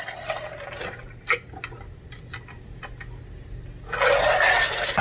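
Drinking from a large glass jar: faint mouth clicks, then about a second of gulping and slurping, ending in a short loud breathy exhale.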